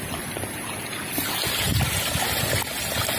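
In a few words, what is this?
water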